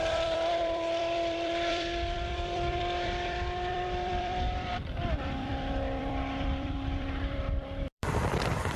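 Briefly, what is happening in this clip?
Supercharged Kawasaki Ninja H2's inline-four engine at high revs, its pitch climbing and dropping back at each upshift.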